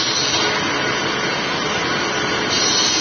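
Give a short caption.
Stick (arc) welding on the valve seat of an air-cooled motorcycle cylinder head.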